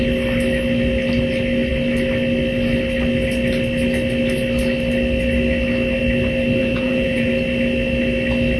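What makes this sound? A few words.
hum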